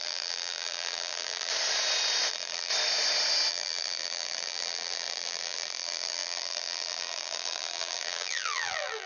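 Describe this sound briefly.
Electric miter saw with a fine-tooth carbide finishing blade starting up suddenly and running at full speed, a steady high whine, while the blade is lowered through a wooden rifle stock.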